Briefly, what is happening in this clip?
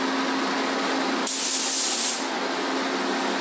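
Gravity-feed spray gun hissing as it sprays paint, the hiss stopping and restarting several times between passes, over a steady low hum.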